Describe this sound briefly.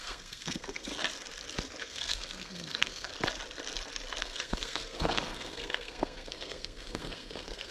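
32 mm gravel bike tyres rolling over a dirt and gravel trail: a steady crunchy crackle full of small pops and ticks from grit under the tread.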